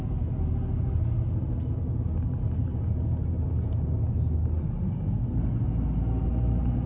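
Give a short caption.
Alexander Dennis Enviro300 single-deck bus on the move, heard from inside the saloon: a loud, steady low rumble of engine and road noise, with faint steady higher tones above it.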